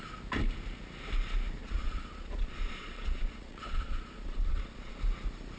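A van's driver door shut with one solid thud about half a second in, followed by footsteps on wet tarmac, a soft thud about every half second.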